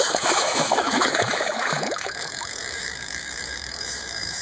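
A large brown trout on the line thrashing at the water's surface, with irregular splashes for about the first two seconds, then a steady hiss.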